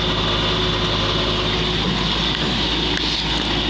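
1955 Chevrolet Bel Air's original 265 V8, with the Power Pack four-barrel carburettor and true dual exhaust, idling steadily and quietly through its correct mufflers. A few light clicks about two and a half seconds in.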